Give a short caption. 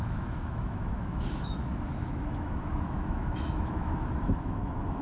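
Steady low rumbling background noise, with a few brief faint high chirps.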